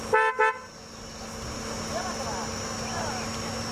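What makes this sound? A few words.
car horn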